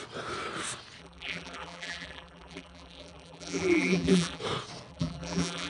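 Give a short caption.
A man breathing hard in quick, forceful breaths while straining through a set of machine biceps curls.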